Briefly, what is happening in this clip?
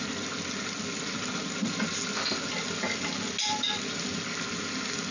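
Duck meat and masala frying in oil in an aluminium pressure-cooker pot, a steady sizzle with a few sharp clicks.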